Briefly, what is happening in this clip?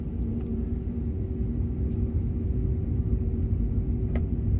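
Inside an Airbus A321neo's cabin on the ground, the engines run at idle with a steady low rumble and a two-tone hum.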